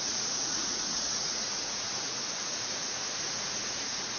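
Muddy floodwater from an overflowing small river rushing across a road, a steady even rush of water.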